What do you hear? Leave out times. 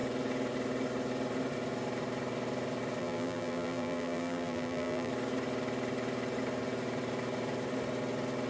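A 1978 Powermatic-Burke Millrite milling machine's spindle running steadily with a steady hum while it drills a row of small holes, one after another, across an armature bar.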